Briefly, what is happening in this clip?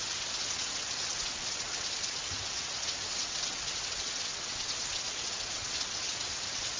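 Heavy rain falling on a street and parked cars: a steady, dense hiss that keeps up without a break.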